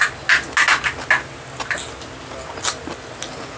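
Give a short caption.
Close-miked chewing and lip-smacking while eating grilled food.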